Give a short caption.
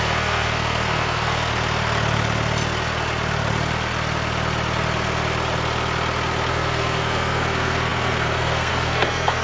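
Four-wheel-drive Mahindra tractor's diesel engine running steadily while its front loader pushes into a dirt pile.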